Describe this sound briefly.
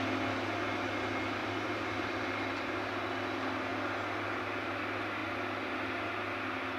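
Plasser & Theurer track tamping machine running along the rails and moving away, its steady diesel engine drone slowly fading.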